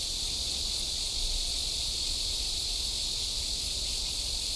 永光里興安宮, Zhongli Dist. - Cicada cry
Next to the temple, Cicada cry, traffic sound, The sound of the distant highway